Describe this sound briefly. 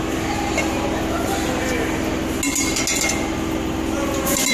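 Spoon clanking against a steel tin as jhalmuri (spiced puffed rice) is mixed.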